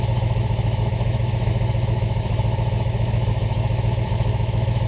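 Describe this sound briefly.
1966 Ford Mustang K-code's solid-lifter 289 High Performance V8 idling steadily through its exhaust, heard close behind the car.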